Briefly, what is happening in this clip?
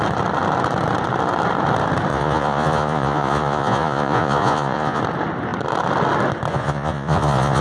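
Fireworks display.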